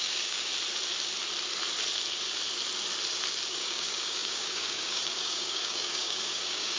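Beef steak sizzling steadily in a little olive oil in a frying pan, freshly turned over to sear its second side, with carrots, green beans and garlic frying alongside.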